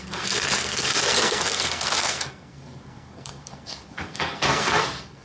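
Parchment paper rustling and crinkling as a freshly baked sheet cake on its parchment is pulled off a cookie sheet onto a wire cooling rack. It stops about two and a half seconds in, and a few light clicks and one sharper knock follow.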